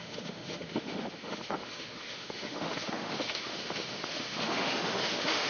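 Farm tractor engine running steadily as it pulls a pumpkin-harvesting implement through the field, growing louder as it comes close. The implement's rattle and clatter rise over the engine in the second half.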